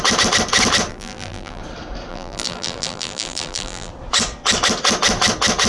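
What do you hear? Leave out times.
Airsoft guns firing in three rapid strings of sharp cracks.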